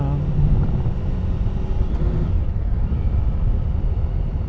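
Triumph Tiger 1050's inline three-cylinder engine running steadily while riding, under a continuous low rumble of road and wind noise.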